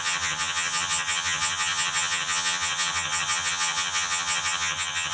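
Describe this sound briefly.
Idling Ford engine with a rapid, even ticking from under the hood, an unexplained noise whose cause the owners are trying to find.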